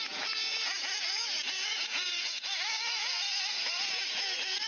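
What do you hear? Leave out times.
Nitro RC buggy engines racing, a high-pitched whine from several engines at once that keeps rising and falling with the throttle.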